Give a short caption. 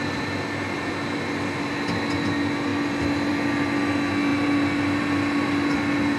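Double-cavity PVC trunking extrusion line running.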